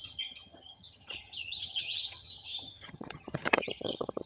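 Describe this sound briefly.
Several aviary birds calling: sharp chirps and falling whistled sweeps.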